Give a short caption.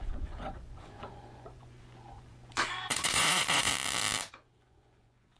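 Wire-feed welder laying short beads.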